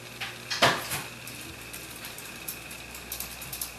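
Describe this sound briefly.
Kitchen cupboard and refrigerator doors being opened and shut.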